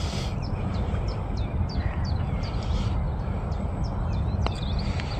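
Wind rumbling on the microphone while small birds chirp, a run of quick descending chirps followed by a short trill. About four and a half seconds in, a single light click as the putter strikes the golf ball.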